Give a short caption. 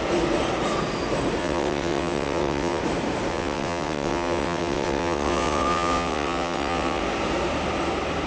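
Sydney Trains double-deck electric train running past the platform.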